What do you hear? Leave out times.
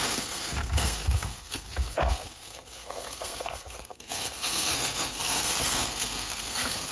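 Plastic bags crinkling and dry hay rustling as a hand rummages through a bag of hay, with a couple of dull knocks.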